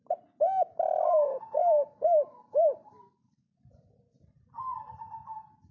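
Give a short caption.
Spotted dove cooing: two phrases of short, arched coo notes.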